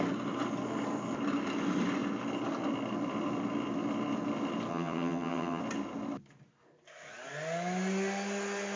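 Drill press motor running steadily as the bit drills through a hardwood board. After a cut, an electric palm sander spins up with a rising whine, runs briefly and stops.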